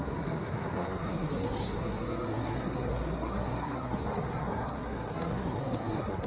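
HGV car transporter on the move, heard from inside the cab: steady engine and road drone, with scattered sharp clicks and rattles throughout.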